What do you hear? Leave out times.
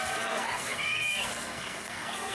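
Spectators shouting encouragement to passing runners, the calls faint and distant, over a steady open-air crowd hiss.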